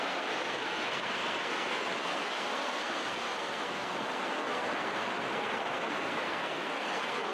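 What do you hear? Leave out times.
Small ocean waves breaking and washing onto the shore.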